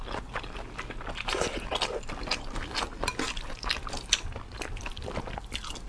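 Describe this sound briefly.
Close-miked eating of wide cold skin noodles (mianpi) in sesame sauce with shredded cucumber and carrot.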